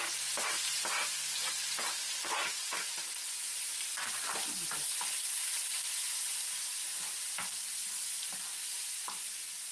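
Minced garlic and small hot chili peppers sizzling in hot vegetable oil in a frying pan, stirred with a wooden spatula. The spatula knocks and scrapes against the pan often in the first half and only now and then later.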